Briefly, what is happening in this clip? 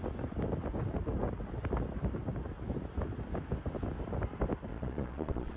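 Wind buffeting the microphone of a moving car, a loud, steady rough rumble with irregular crackles, with the car's road and engine noise underneath.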